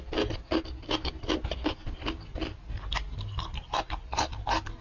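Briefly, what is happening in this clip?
Close-miked eating: steady chewing and crunching with many small wet mouth clicks, and fingers scraping food off a plate.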